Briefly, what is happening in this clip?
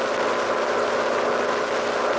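Car engine running steadily while the car is driven.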